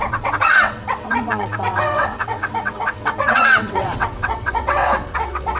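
Chickens clucking, with louder calls about a second in, near four seconds and near five seconds.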